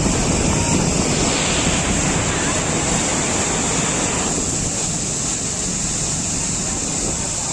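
Floodwater rushing and churning over a concrete dam spillway as an overflowing lake spills: a steady, loud wash of water noise that turns slightly duller about halfway through.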